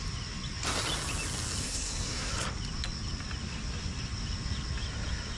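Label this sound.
fishing reel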